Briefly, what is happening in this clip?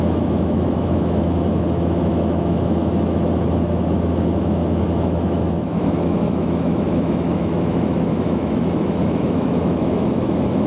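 Cabin noise of a Cessna 208B Grand Caravan in flight: the single turboprop engine and propeller droning steadily.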